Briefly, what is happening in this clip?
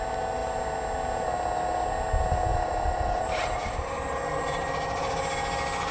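Hydraulic system of a Liebherr 946 RC model excavator whining steadily at a high pitch while the boom and bucket dig, its tone shifting slightly as the load changes.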